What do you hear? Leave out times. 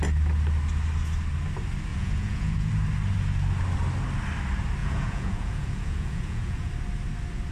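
Steady low rumble of motor-vehicle traffic.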